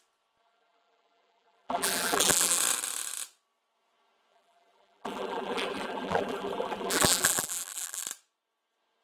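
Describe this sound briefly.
Electric arc welder laying tack welds on steel tubing: four separate bursts of arc crackle, each starting and stopping sharply, with short silences between.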